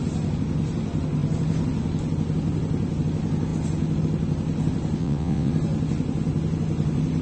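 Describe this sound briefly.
A steady low hum that holds one pitch.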